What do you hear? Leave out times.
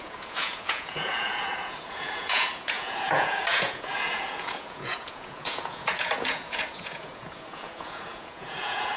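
Scattered sharp clicks and knocks as a cast-metal tractor brake master cylinder is handled and pressed by hand.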